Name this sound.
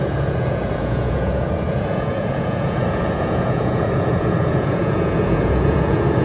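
tractor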